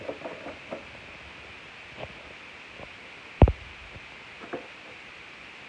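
Cardboard beer carton rustling and knocking as a cat noses into it and shoves it around, in scattered short scrapes and taps. There is one dull thump about three and a half seconds in.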